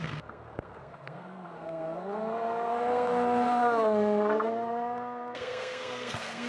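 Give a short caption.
Rally cars racing flat out on a gravel stage, one after another.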